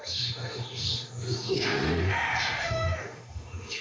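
Breaded chicken pieces sizzling and bubbling as they are lowered into hot oil in an electric deep fryer, in a run of rough bursts that swells about two seconds in.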